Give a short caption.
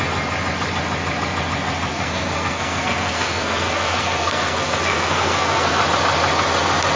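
1974 dump truck's engine idling steadily.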